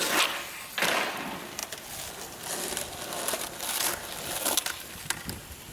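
Skateboard wheels rolling over rough asphalt, with a sharp clack from a board about half a second in.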